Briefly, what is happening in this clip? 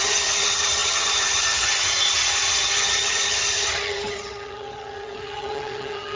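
Festool plunge-cut track saw running at full speed and cutting through melamine sheet along its guide rail, with a shop vac drawing dust from the saw.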